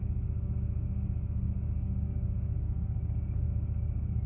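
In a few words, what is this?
machine hum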